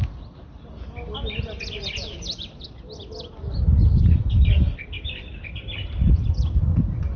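Many small birds chirping and twittering busily, with low rumbling gusts on the microphone about three and a half seconds in and again near the end.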